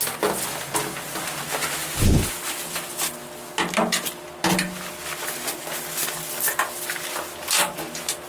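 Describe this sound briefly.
Clicks, knocks and light clatter of things being handled on a table.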